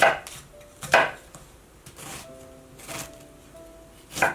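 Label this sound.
kitchen knife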